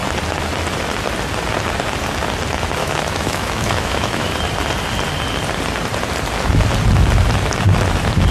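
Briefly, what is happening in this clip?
Steady rain falling.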